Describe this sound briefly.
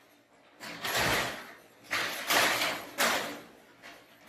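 Sectional garage door being pushed up by hand.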